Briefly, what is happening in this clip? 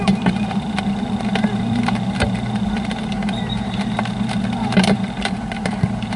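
Steady low engine hum, like a vehicle idling, under scattered sharp taps of raindrops close to the microphone.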